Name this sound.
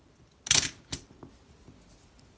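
wire handling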